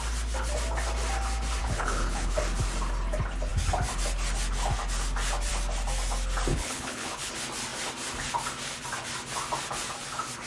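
A towel rubbed back and forth over an oil-painted stretched canvas: a steady run of quick scrubbing strokes.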